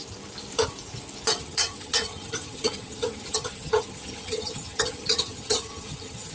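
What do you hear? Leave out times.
Garlic and onion sizzling in hot oil in a steel wok, with a steady hiss and a spatula clinking and scraping against the pan at irregular moments as they are stirred.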